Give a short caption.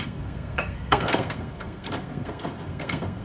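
Steel angle iron being set in a cut-off saw's vise and clamped: a string of irregular sharp metal clicks and clanks, with the saw motor not running.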